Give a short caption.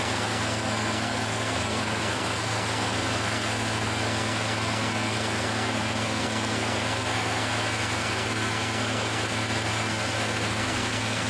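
Pump engine running steadily, with water gushing out of the discharge hose.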